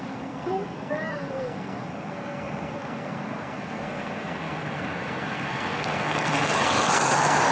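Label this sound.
car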